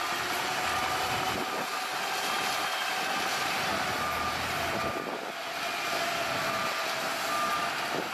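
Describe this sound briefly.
Shantui DH17C2 crawler bulldozer's diesel engine working under load as it pushes dirt.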